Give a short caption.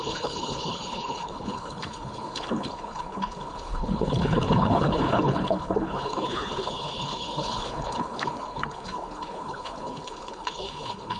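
Scuba diver breathing through a regulator underwater.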